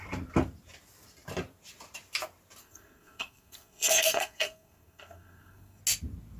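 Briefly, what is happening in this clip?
Light knocks and clicks from a pine strip and tools being handled and set down on a wooden panel.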